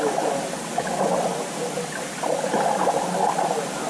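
Water gurgling and lapping against a plastic sit-on-top kayak's hull, with soft, irregular splashes from a double-bladed paddle dipping into the creek.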